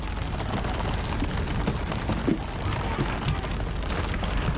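Steady spattering of water on the sea surface alongside a pole-and-line tuna boat, over a low rumble, with a few soft knocks about halfway through and near the end.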